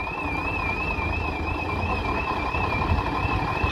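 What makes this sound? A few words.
bus engine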